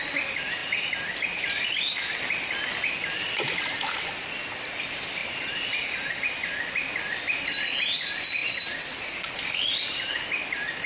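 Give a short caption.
Tropical forest ambience.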